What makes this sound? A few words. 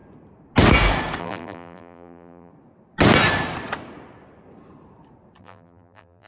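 rifle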